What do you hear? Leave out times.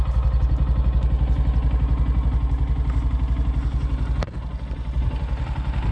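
Yamaha FZS motorcycle's single-cylinder engine idling steadily.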